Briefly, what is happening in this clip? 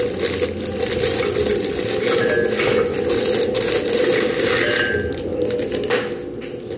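Plastic biscuit packet crinkling and biscuits clicking against a glass bowl as they are handled, over a steady low hum.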